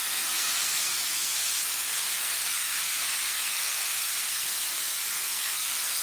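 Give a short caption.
Water spraying steadily onto a horse and into the bath water it stands in, a constant even hiss.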